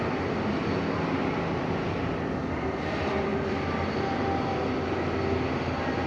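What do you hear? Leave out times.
R62A New York City subway train running, a steady rumble and rush with faint hums from its motors and equipment.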